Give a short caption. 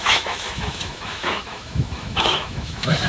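Several young dogs play-fighting, with low growls and scuffling paws and bodies in the grass.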